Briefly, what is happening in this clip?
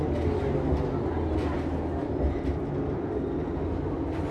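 Mercedes-Benz Citaro G C2 articulated bus's engine idling with the bus standing still: a steady low hum with a few faint clicks.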